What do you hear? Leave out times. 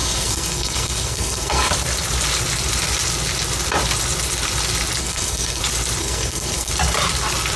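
Salted mackerel fillets sizzling steadily in a nonstick frying pan, with a few sharp clicks as the spatula knocks against the pan.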